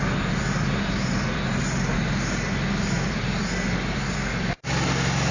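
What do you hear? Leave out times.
Steady low hum of a standing train's idling engine.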